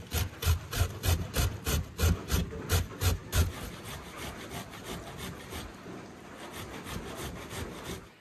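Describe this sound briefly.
A carrot being grated on a metal box grater.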